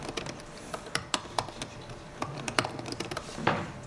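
Typing on a computer keyboard: irregular key clicks, several a second, as code is entered.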